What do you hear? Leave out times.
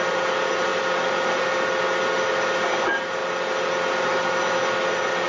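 Steady drone of running machinery, a constant hiss with several fixed whining tones, with a few faint knocks.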